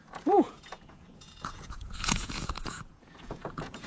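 Scraping and clicking handling noises in a small aluminum boat, starting about one and a half seconds in, with the loudest scrape near the middle.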